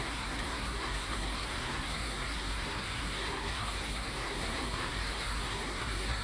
保生村, Fangliao Township, Pingtung County - Beside the fish pond
Late night on the street, Traffic sound, Beside the fish pond, Frog croak
Pingtung County, Taiwan